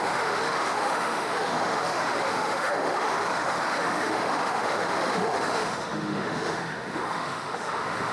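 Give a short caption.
Sea water churned by a herd of swimming walruses: continuous splashing and sloshing.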